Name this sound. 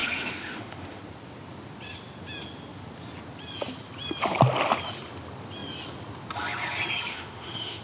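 bird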